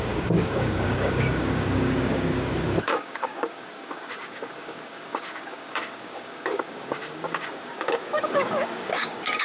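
Meat cleaver chopping pork liver and heart on a wooden chopping board: irregular sharp knocks of the blade striking the board, coming more often near the end. A steady background hum stops about three seconds in.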